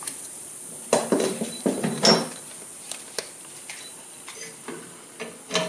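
Small metal and plastic wheel bushings clicking and clinking as one is pressed into a grinding wheel's centre hole, and the wheel is handled onto a bench grinder's arbor. The clicks and knocks are scattered, busiest around a second in and again near the end.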